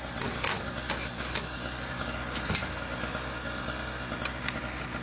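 Small 800-watt portable gas generator running steadily at idle. Several sharp clicks and knocks from work inside the metal mailbox sit over it, the loudest nearly three seconds in.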